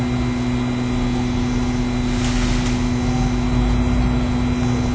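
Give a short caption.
Steady electrical hum inside a stopped Fukui Railway Fukubu Line tram car, with a low rumble underneath, the onboard equipment running while the car stands waiting.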